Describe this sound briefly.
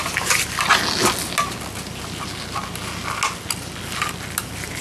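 Small metallic clicks, ticks and scrapes as a small Phillips screwdriver drives screws into the metal drive caddy around a 2.5-inch SSD, with the caddy and drive being handled.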